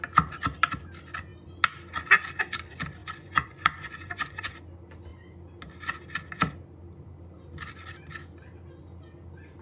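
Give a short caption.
Chef's knife chopping fresh leafy herbs on a wooden cutting board.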